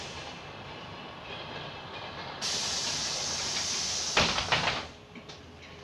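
Cabin noise of a moving city bus. A little before halfway a loud hiss starts suddenly. Near the end a quick run of sharp rattling knocks comes, and then the hiss cuts off.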